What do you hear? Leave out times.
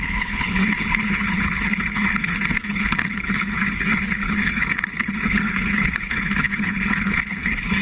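Onboard sound of a Traxxas Slash 2WD radio-controlled short-course truck driving.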